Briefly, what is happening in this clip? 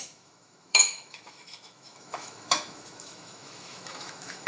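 A fork clinking and scraping against a frying pan as an egg is worked in it: quick runs of sharp taps in several bursts, with short pauses between.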